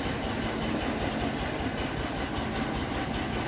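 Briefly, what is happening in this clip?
Isuzu 4JA1 four-cylinder diesel engine running with a steady, even diesel clatter and hum.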